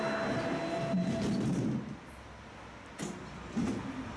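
Tram running on its rails, heard from inside the car: a steady motor whine and rumble that stops about two seconds in, leaving a quieter rolling sound, then two short knocks from the wheels about a second and a half later.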